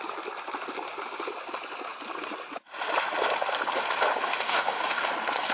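Shallow floodwater sloshing and trickling, with many small splashy ticks. The sound breaks off sharply about two and a half seconds in and comes back louder.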